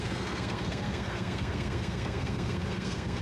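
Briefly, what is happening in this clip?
Steam traction engine running steadily under load, driving a sawmill through a long flat belt from its flywheel: a loud, even, rapid beat.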